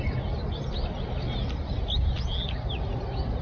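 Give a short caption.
Wind gusting over the microphone as a low, rising-and-falling rumble, with small birds giving scattered short chirps and whistled calls, a few of them louder and sharper.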